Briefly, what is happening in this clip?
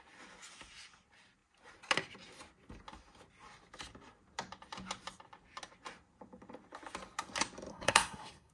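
Hard plastic toy pieces of a Bluey treehouse playset being handled and fitted together: stretches of rubbing and scraping, with sharp clicks as parts snap into place.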